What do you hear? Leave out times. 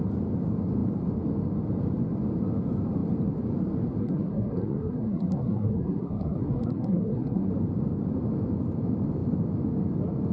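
Steady in-cabin noise of an Airbus A320neo on approach, heard from a window seat by the wing: a dense, low rush of its Pratt & Whitney PW1100G geared turbofans and the airflow.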